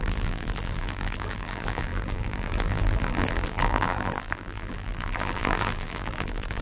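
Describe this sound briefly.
Mountain bike riding fast down a dirt trail: a steady rush of wind buffeting the helmet-camera microphone and tyre noise on dirt and loose stones, with frequent short clatters from the bike over bumps.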